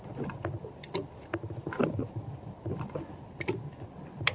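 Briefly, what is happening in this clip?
Small hand ratchet with a Torx bit working a bolt on a Cummins fuel control actuator: faint, irregular metallic clicks over the rustle of hands among the wiring looms.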